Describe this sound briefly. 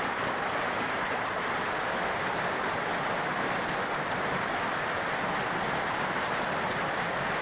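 A heavy hailstorm: hailstones and rain falling hard and steadily, a dense unbroken patter on the ground and surroundings.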